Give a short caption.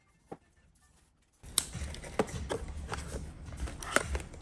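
Paperboard takeout box being handled and its stubborn sealed flap worked open with a small pocketknife blade: scraping and clicking of the blade against the cardboard.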